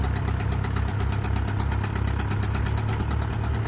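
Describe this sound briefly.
John Deere 1010 industrial tractor's four-cylinder engine running steadily at idle, with an even low pulse.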